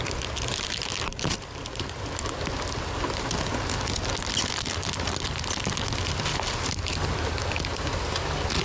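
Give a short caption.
Rain pattering steadily, with thin plastic packaging crinkling as a fishing lure is unwrapped by hand.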